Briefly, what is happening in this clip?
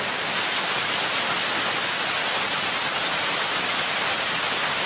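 Steady rushing of falling water, an even hiss with no change in level or pitch.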